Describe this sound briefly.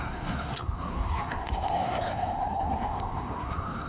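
A siren wailing.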